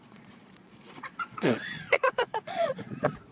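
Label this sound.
bird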